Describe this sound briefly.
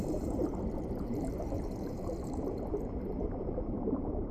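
Water in a koi pond splashing and gurgling in a dense, steady churn, with koi crowding and gulping at the surface.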